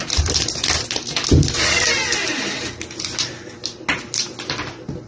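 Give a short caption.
A kitten's claws scratching and catching on a foam wall panel as it climbs, tearing at the foam.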